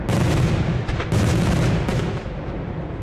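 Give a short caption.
Daytime fireworks.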